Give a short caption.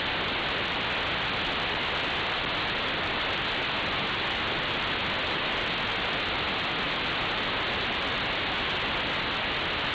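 Steady, loud rush of wind over an action camera's microphone on a Honda Fireblade motorcycle at motorway speed, an even hiss with no breaks.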